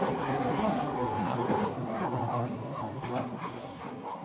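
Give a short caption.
Running sound inside a JR Kyushu 305 series electric train's motor car under way between stations.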